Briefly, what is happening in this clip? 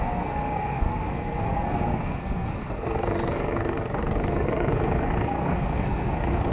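Go-kart engine running hard, heard from on board the kart, its pitch dipping and climbing again several times as the throttle is lifted and reapplied through the corners.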